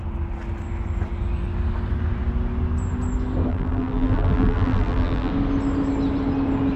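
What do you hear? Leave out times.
A car being driven, with a steady engine and drivetrain hum whose pitch slowly rises and falls with road speed over a continuous low road rumble.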